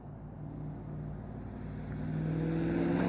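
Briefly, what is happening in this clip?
1998 Pontiac Trans Am WS6's LS1 V8, run without catalytic converters through a Flowmaster cat-back exhaust.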